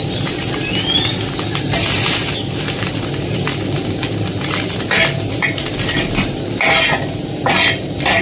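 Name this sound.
spatula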